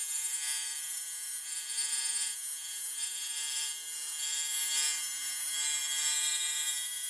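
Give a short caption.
TIG welding arc buzzing steadily and high-pitched as filler rod is fed into the aluminium cylinder head of a Volkswagen 1.9 diesel. The weld is filling a crack ground out at the prechamber.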